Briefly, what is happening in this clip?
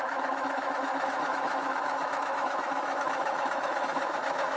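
Boston Model 18 electric pencil sharpener running with its newly replaced gear, its motor whirring steadily while the cutter grinds a pencil down to a point.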